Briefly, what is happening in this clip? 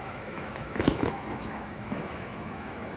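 Forest insects keep up a steady, high-pitched chirring drone on one pitch.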